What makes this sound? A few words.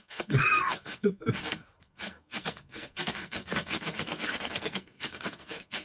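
cat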